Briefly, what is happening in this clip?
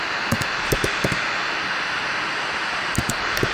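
Keys tapped on a computer keyboard in short quick runs, typing words, over a steady low hiss.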